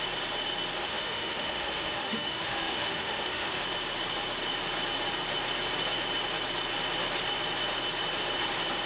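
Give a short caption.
Metal lathe running under a boring cut inside a threaded metal part: a steady mechanical noise with a steady high whine over it. This is the next-to-final pass.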